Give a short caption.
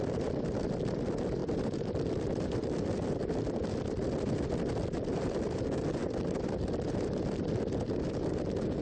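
Motorcycle cruising at a steady road speed: engine running evenly under constant wind noise on the microphone, with no change in revs.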